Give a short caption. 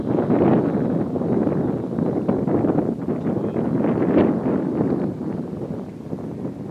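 Wind buffeting the camera microphone, a steady rushing noise that swells and eases.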